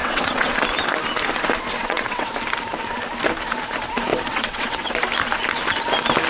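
Raindrops ticking irregularly on a bike-mounted 360° camera, over a steady hiss.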